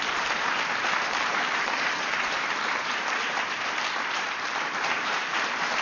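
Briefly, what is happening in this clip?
A large audience applauding.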